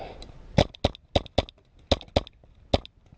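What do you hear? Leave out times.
Paintball markers firing.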